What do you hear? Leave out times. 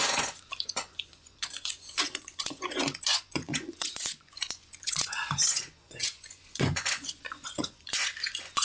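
Objects being handled and moved about on a desk.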